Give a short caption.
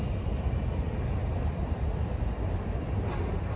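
Diesel freight train running with a steady low rumble.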